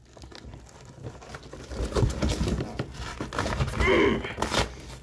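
Empty cardboard box being roughly handled, with scattered rustling, scraping and knocks, and a short voice-like sound (a grunt or breath) about three and a half seconds in.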